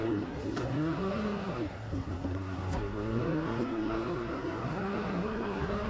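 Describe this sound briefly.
Can-Am Maverick X3 Turbo RR's turbocharged three-cylinder Rotax engine revving up and down as the machine is driven hard.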